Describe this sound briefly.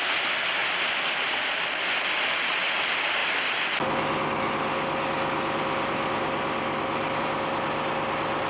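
A steady hiss.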